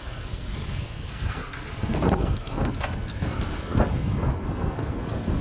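Wind buffeting the microphone of a cyclocross bike moving at race speed, with a steady low rumble. Irregular knocks and rattles come from the bike jolting over rough dirt and grass, and it gets a little louder about one and a half seconds in.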